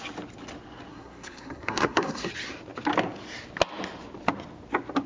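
Plastic interior trim panel of a Lexus GX 550's rear cargo opening being pressed in by hand, its clips snapping into place in a series of sharp clicks and knocks, with some rubbing of plastic in between.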